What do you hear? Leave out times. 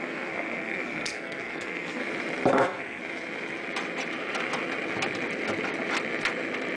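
Sheet zinc being worked by hand with pliers: scattered sharp metallic clicks and taps.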